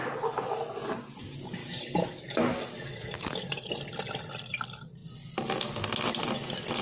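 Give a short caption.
A few knocks and clinks of a plate being handled.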